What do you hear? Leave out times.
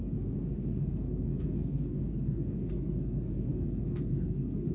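Steady low rumble of a jet airliner's cabin noise heard from a window seat during descent, with a few faint ticks scattered through it.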